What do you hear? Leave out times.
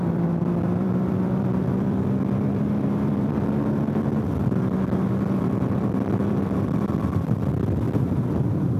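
Motorcycle engine under a rider at speed, over steady wind rush.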